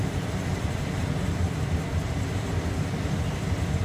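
Bukit Panjang LRT train, a rubber-tyred people mover, running along its elevated concrete guideway, heard from inside the car as a steady low rumble.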